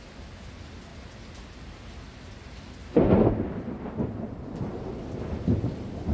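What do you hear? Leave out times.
Steady rain falling.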